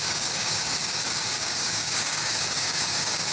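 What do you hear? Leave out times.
3 kW fiber laser cutting thin metal sheet.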